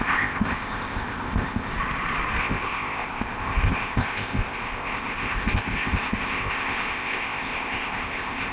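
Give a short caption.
Steady wind and rolling road noise from riding a bicycle through city streets, heard through a GoPro camera's microphone, with irregular low bumps and rumbles from the road surface.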